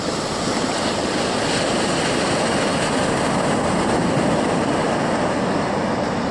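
Sea surf washing on the shore, a steady rush of waves that swells toward the middle and then eases off.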